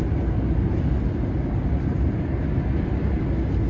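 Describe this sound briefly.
Steady low rumble inside a truck cab at motorway cruising speed: the diesel engine running under load together with tyre and road noise, with no change in pitch.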